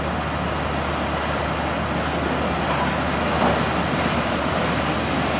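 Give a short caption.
Paddle steamer's paddle wheels churning the water in a steady rush as the boat comes in alongside, with wind on the microphone.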